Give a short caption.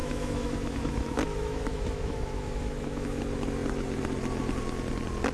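Yamaha Ténéré 700's 689 cc parallel-twin engine, through an Akrapovic exhaust, running under way as the bike is ridden.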